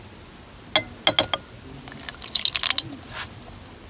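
Three light clicks of glassware being handled, then a short spell of soft wet crackling and splashing as the precipitate slurry is poured from a glass beaker into a paper-lined funnel.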